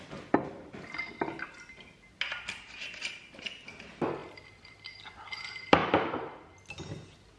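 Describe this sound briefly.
An orange aperitif poured from a bottle over ice into tall glasses, with ice and glass clinking and glasses knocking on the counter.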